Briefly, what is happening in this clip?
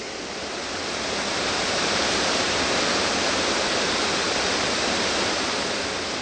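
Steady rushing water from a stream or waterfall.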